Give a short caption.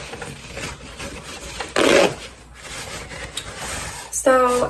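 Paper towel sheets torn off a roll.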